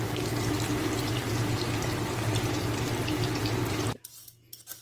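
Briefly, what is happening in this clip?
Semolina-coated fish deep-frying in hot oil in a wok: a steady sizzle with scattered crackles and pops over a low hum.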